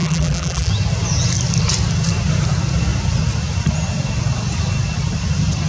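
Outdoor background: a steady low rumble, with a few faint high chirps about one and a half seconds in and a single short click a little past the middle.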